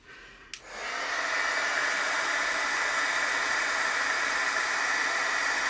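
Embossing heat gun switched on with a click about half a second in, then running steadily: fan noise with a high whine, heating embossing powder on a button.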